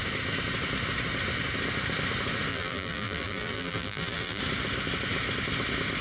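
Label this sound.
snowmobile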